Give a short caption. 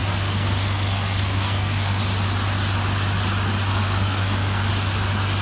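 Christ Genius Vitesse rollover car wash running: rotating brushes and water spray hiss over a car.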